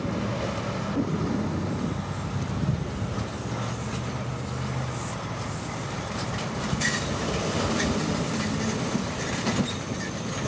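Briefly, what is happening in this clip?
Heavy trucks driving over a railroad grade crossing: diesel engines running under road noise, with several sharp knocks as wheels hit the rails.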